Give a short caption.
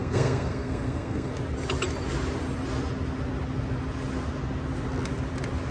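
Hand tools working on the battery hold-down hardware in a car's engine bay.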